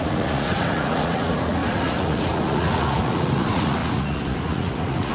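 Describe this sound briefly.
Airbus A320-family jet airliner on landing approach with its gear down.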